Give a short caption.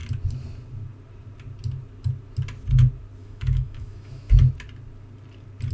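Computer keyboard keys tapped irregularly, single presses and short runs of shortcut keys, each with a dull knock.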